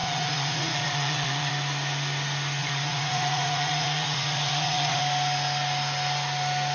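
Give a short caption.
Canister vacuum cleaner running steadily: an even motor hum with a constant whine over it.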